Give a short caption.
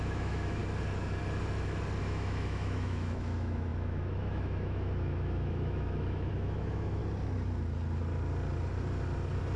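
Off-road vehicle driving, its engine running with a steady low drone and road noise.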